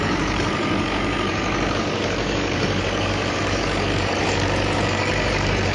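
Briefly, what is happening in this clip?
Diesel engine of a Mahindra 25 kVA generator set running steadily under load from a water load bank, with a constant low hum.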